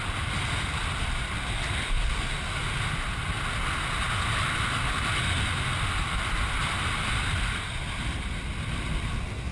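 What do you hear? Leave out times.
Wind buffeting a head-mounted GoPro and the rushing hiss of water as a kiteboard rides over choppy sea.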